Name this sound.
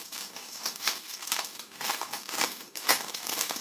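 plastic wrapper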